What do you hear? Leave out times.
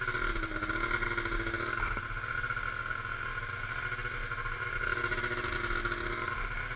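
Steady rushing wind and snow noise on a body-mounted action camera during a downhill snowboard run through trees, starting abruptly.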